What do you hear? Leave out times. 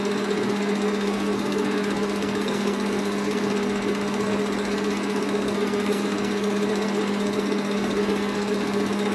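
Film projector running: a steady motor hum with an even mechanical whirr.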